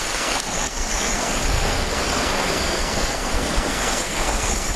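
Jetboil canister stove burner lit and running: a steady hiss of burning gas with a faint high whistle. Wind buffets the microphone.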